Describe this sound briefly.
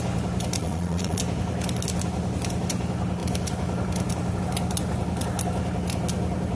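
A paring knife cutting pieces off a celery stalk held in the hand, a run of faint, crisp clicks at an uneven pace, over a steady low hum.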